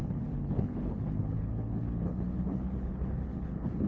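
Motorcycle engine running under way, its pitch shifting a little, with wind rumbling on the microphone.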